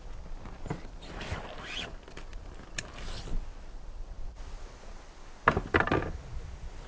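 Rustling and light knocks of a dry bag being handled and set down into a canoe, then a short cluster of knocks about five and a half seconds in as a wooden paddle is laid against the canoe's aluminium frame.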